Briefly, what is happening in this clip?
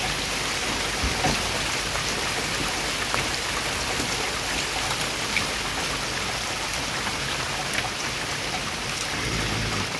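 Steady rain falling, an even hiss.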